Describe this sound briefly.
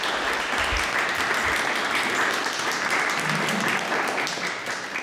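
Applause from a small seated audience, many hands clapping at once.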